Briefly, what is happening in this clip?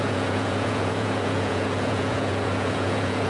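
A steady, unchanging mechanical hum with a low drone, a faint high whine and an even hiss, like a running electric fan or similar appliance.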